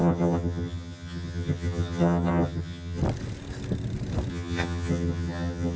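GT Avalanche mountain bike ridden over a bumpy dirt singletrack: a steady rumble of tyres and frame, with bursts of rattling over bumps and a sharp click about four and a half seconds in. Wind buffets the microphone.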